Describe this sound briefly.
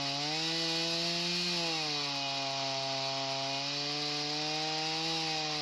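Two-stroke chainsaw held at full throttle, ripping lengthwise along a log to mill lumber. The steady engine note sags and recovers a few times as the chain loads up in the cut.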